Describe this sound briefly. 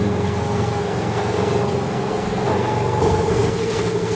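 Engine of a small canal ferry boat running steadily under way: a continuous low rumble with a held tone that drifts slowly up and down in pitch.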